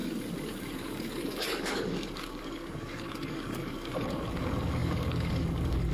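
Steady rushing noise of a moving bicycle ride, with a couple of short knocks about one and a half seconds in. A strong low steady hum comes in suddenly a little over three and a half seconds in and carries on.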